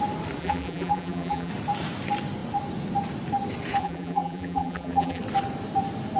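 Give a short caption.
Outdoor ambience.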